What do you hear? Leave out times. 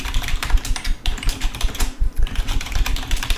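Computer keyboard being typed on steadily, quick runs of key clicks broken by a few short pauses.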